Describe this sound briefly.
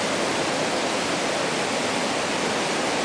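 Flooded river rushing in rapids over and around boulders: a steady, loud roar of churning whitewater.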